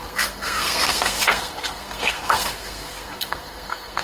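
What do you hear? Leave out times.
Pages of a large paperback book being handled and turned: soft paper rustles and a few light clicks, quiet overall.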